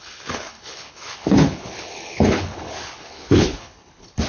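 Four dull knocks about a second apart: the new rear main seal flange on a VW ALH TDI engine being tapped onto the back of the block while it is hung up on a dowel pin on one side.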